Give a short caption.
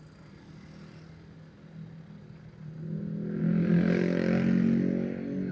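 Motorcycle engine running at low speed in slow traffic.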